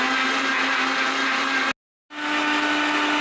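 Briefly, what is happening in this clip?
Electric mixer grinder blending milk, betel (paan) leaves and ice cream in its steel jar.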